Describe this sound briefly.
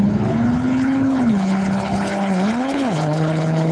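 Diesel Ram pickup running a drag-strip pass at full throttle.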